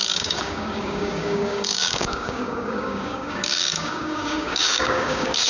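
Ratchet wrench clicking in six short bursts, a second or two apart, as the handle is swung back between turns. It is loosening the oil filter housing cap through a cap-wrench socket.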